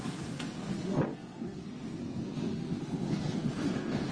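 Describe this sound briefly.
Loud, steady rush of tornado winds, the noise people liken to a freight train, buffeting the microphone.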